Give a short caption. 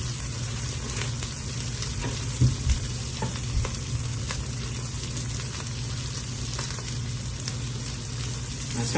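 Butter and chicken sandwiches sizzling steadily in a frying pan while a spatula presses them down, with a few faint taps in the latter half.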